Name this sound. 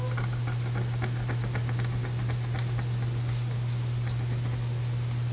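hand tools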